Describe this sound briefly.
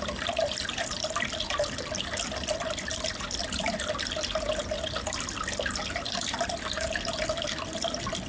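Aquarium water running steadily, a continuous trickling, splashing water noise full of small droplet-like ticks.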